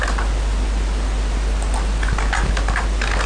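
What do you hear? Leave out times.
Computer keyboard being typed on: two short runs of key clicks.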